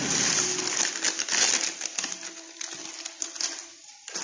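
Crushed dry instant noodles pouring and being shaken out of a plastic packet into a wok of simmering peas and broth, a dense rustling patter with the packet crinkling. It is loudest in the first couple of seconds and eases off after.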